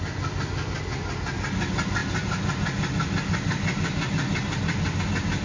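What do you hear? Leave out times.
Passenger express train running at low speed: a steady low engine drone from the locomotive over a constant rumble of wheels on the rails, heard through an open coach door.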